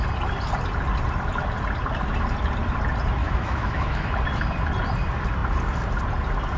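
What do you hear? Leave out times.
Water running and trickling from a hose into an open sewer cleanout pipe filled to the brim for a sewer leak test.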